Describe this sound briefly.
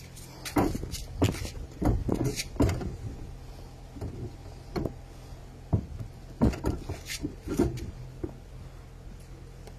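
Irregular knocks and clicks, a few at a time, over a steady low hum.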